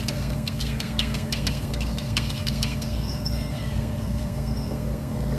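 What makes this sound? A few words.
kitten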